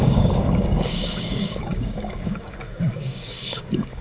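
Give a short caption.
Scuba diver breathing through a demand regulator underwater. Short hissing inhalations alternate with longer rumbling, bubbling exhalations, about five breaths in all at a slow, even pace.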